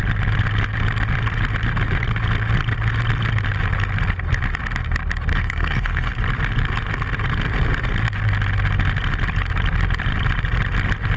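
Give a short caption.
Dual-sport motorcycle engine running under way on a gravel road, its note shifting up and down a few times with throttle and gears, over a steady rushing noise.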